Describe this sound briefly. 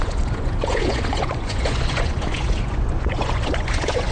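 Hooked rainbow trout splashing and thrashing at the surface as it is reeled in to the bank, over a steady low rumble.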